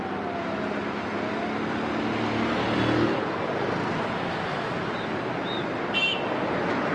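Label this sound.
siren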